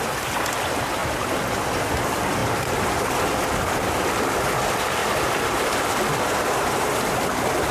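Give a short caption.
Sea waves washing and lapping close by.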